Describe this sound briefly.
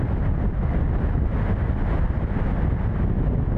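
Steady wind noise on the microphone of a camera mounted on a moving motorcycle at highway speed, mixed with the motorcycle's engine and road noise.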